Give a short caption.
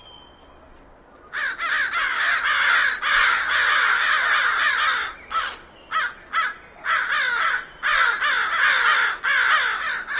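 A flock of crows cawing.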